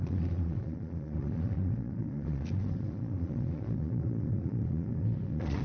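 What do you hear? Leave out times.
Inside a moving car.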